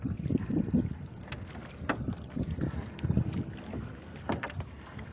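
A fishing net being hauled in by hand over the side of a wooden outrigger canoe: scattered, irregular knocks and clicks as net and gear come aboard, with wind on the microphone.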